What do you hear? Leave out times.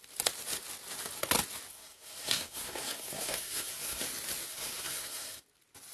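Thin plastic bag rustling and crinkling as a hand rummages inside it, with many short sharp crackles.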